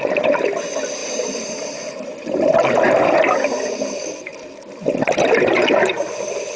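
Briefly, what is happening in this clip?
Scuba regulator breathing recorded underwater: a soft hiss as the diver inhales through the demand valve.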